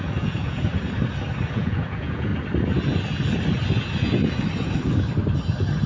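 Fishing boat's diesel engine running under way, a low, uneven chugging, as it drives a newly fitted propeller on trial.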